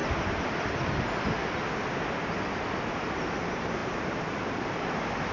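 Steady rushing of a mountain stream, an even hiss with no let-up.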